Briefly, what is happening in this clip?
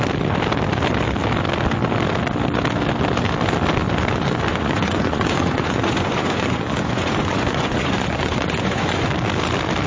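DTM 150 dirt bike engine running steadily as the bike is ridden at speed, mixed with heavy wind buffeting on the microphone.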